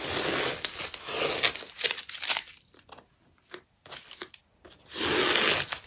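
Tape being ripped off the edges of watercolor paper in several separate pulls, the longest near the end.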